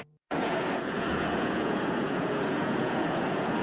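Large audience in a hall applauding, a dense steady clatter of clapping that follows a brief gap of silence just after the start.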